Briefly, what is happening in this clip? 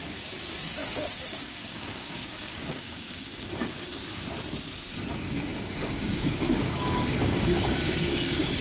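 Steam hissing from a W. G. Bagnall 0-4-0 saddle tank steam locomotive as it moves off with a short train, while its brake van and open wagons roll past on the rails with a steady rumble.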